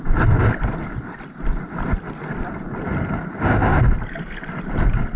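Water sloshing around a wading angler's body, surging twice, about half a second and about four seconds in, with wind buffeting the microphone.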